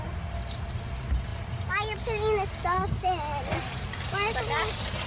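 Young children's voices chattering in short high-pitched bursts over a steady low rumble.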